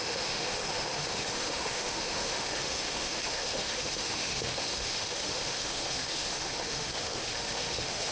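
Pieces of jengkol (dogfruit) deep-frying in hot oil in a wok: a steady sizzle with a few small pops.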